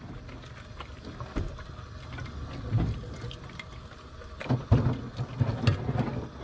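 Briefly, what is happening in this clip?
Tap water running and splashing into a stainless-steel sink while dishes are washed by hand, with scattered knocks and clatter of a bowl and a plate against the sink.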